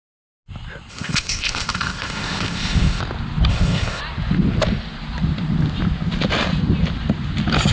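After a brief silence, wind rumbling on the camera microphone, with a few sharp clicks and knocks scattered through it.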